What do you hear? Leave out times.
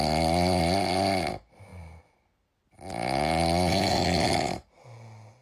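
Small dog snoring loudly while asleep on its back.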